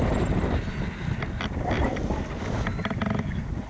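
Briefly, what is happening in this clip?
Wind rushing over the microphone of a selfie-stick camera in tandem paraglider flight: a steady low buffeting, with stronger gusts every so often.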